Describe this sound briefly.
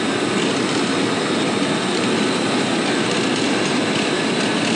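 Concrete floor grinder-polisher running, its pad head turning on a concrete slab: a steady drone with a faint high whine that comes and goes.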